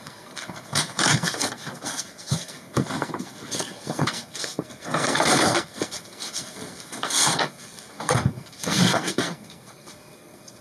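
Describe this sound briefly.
Irregular knocks, thuds and scrapes from a plywood cabinet being tipped and moved by hand.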